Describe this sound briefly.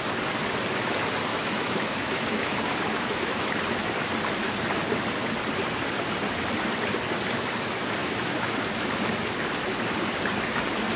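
Heavy rain falling onto fast-flowing water in a small ditch, a steady even rushing hiss.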